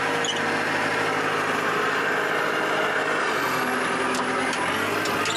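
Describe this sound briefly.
Engine of a John Deere loader, heard from inside its cab, running steadily.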